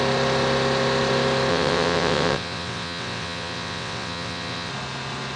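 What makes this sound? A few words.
jet aircraft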